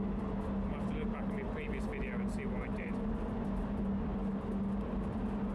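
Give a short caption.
Steady running machinery: a loud, unchanging drone with a constant low hum.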